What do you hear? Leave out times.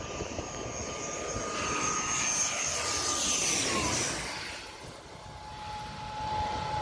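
ATR 72 twin turboprop airliner flying low overhead on final approach.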